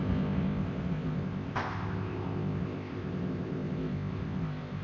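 Steady low machine hum made of several constant tones over a background hiss, with one short knock about two seconds in.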